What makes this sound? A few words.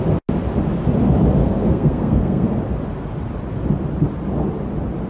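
thunder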